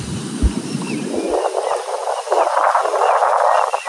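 Outdoor riverside ambience with faint, scattered bird chirps and a rustling noise that builds in the second half.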